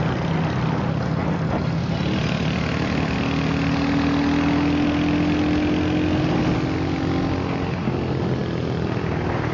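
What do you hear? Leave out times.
Royal Enfield Hunter 350's single-cylinder engine running under way, its note climbing slowly as it pulls.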